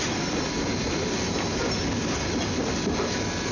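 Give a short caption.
Southern Railway 630, a 2-8-0 steam locomotive, running along the line, heard from inside its cab: a steady, loud clatter and rumble of the moving engine on the rails.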